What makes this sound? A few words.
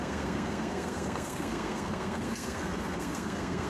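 freight train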